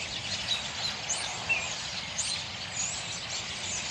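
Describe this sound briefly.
A large flock of birds calling from bare trees: many short chirps and trills overlapping without a break, over a low steady rumble.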